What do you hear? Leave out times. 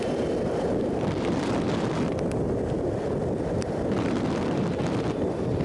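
Steady wind roar on the microphone at road speed from a Triumph Sprint ST 1050 motorcycle, with its 1050 cc three-cylinder engine running steadily at a cruise underneath.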